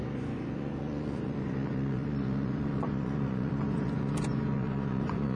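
A steady low machine hum, with a few faint clicks in the second half.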